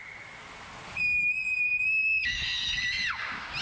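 A girl's long, high-pitched screams, each held about a second and falling away at the end, riding down an enclosed tube water slide, with water rushing under the tube before the first scream.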